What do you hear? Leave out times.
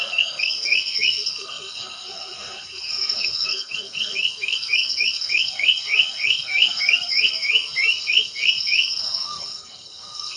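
Outdoor background of insects and birds calling.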